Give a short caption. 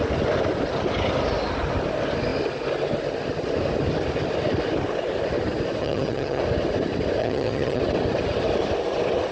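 Steady rushing noise of a moving bike ride, with wind buffeting the microphone.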